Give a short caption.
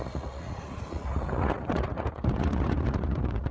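Wind buffeting the phone's microphone in an open-top convertible while it drives, over the rumble of the car on the road.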